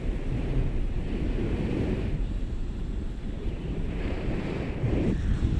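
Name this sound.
wind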